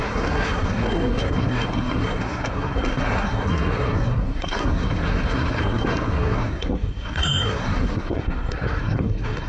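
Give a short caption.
Wind buffeting the microphone over the rumble and rattle of a fast downhill ride across rough ground, with many small knocks and jolts.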